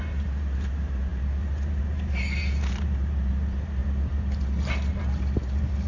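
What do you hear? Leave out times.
A steady low machine drone with a few short scraping clinks as a plastic bucket of wet aerated-concrete slurry is handled.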